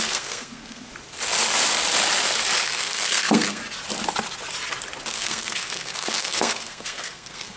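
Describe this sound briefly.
Packaging being handled by hand.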